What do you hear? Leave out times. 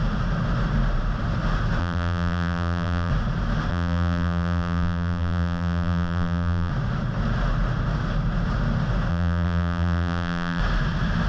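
Car driving at a steady speed, heard from inside the cabin: a constant low rumble of engine and road noise with tyre hiss over it, with no changes in pace.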